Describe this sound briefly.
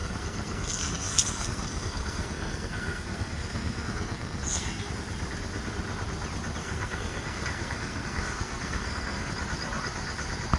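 Steady low rumble of a distant tractor engine working a flooded paddy field.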